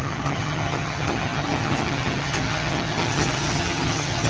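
Adi Soemarmo airport train (KAI multiple unit) running past on the track: a steady rumble and hiss with a low hum, broken by a sharp click about once a second.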